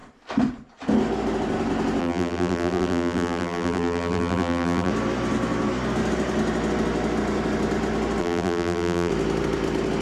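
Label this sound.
dirt bike engine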